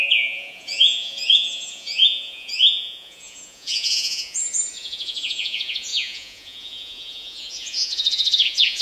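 Small birds singing: a run of quick down-slurred chirps, about two a second, then varied calls and a fast trill near the end.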